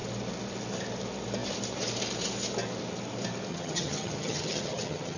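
Chicken and carrot strips sizzling in a large aluminium pot as shredded cabbage is tipped in from a bowl, the leaves rustling and crackling as they land. A steady low hum runs underneath.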